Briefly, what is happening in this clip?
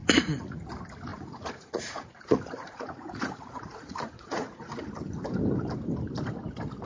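Fishing net being hauled by hand out of the water over the side of a small boat: water splashing and dripping off the mesh, with irregular knocks against the boat.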